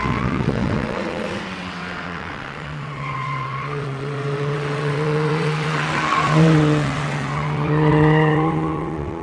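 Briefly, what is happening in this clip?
Volkswagen GTI's turbocharged four-cylinder engine revving up and down as the car is driven hard through an autocross course, with the tyres squealing in many short chirps through the turns.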